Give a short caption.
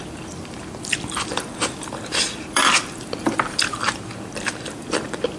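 A person eating close to the microphone: chewing and crunchy bites of noodle soup with raw greens and grilled chilies, heard as many irregular sharp clicks.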